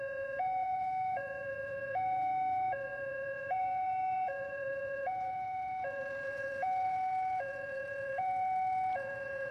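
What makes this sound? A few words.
crossing alarm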